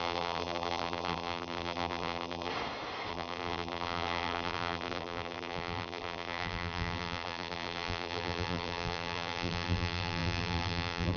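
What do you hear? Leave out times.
JR Freight EF210 electric locomotive passing with a container freight train.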